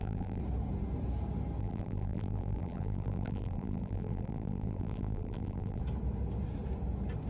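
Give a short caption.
Steady low rumble of a Hokuriku Shinkansen bullet train heard from inside the passenger cabin as it runs slowly alongside a station platform.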